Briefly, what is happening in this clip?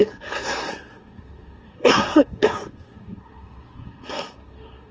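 A person close to the microphone coughing in several short, sharp bursts, with gasping breaths between them.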